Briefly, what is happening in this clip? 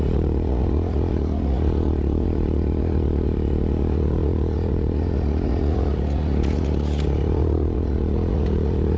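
Honda Monkey's small single-cylinder engine running steadily under load on rough trail, with clatter from the bike over the ground.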